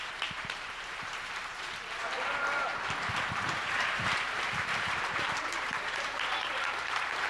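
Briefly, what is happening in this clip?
Audience applauding.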